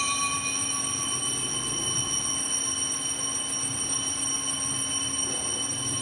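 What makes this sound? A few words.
altar bell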